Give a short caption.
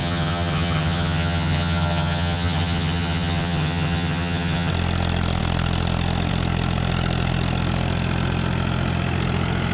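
Powertrac Euro 50 tractor's three-cylinder diesel engine running steadily under load at about 1800 rpm in low first gear, driving an 8-foot rotavator churning soil.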